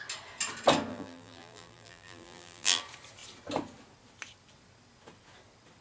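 Metal knocks and clanks as a furnace blower motor is handled and fitted into its sheet-metal blower housing: a handful of separate knocks, the loudest about half a second in with a short ringing after it.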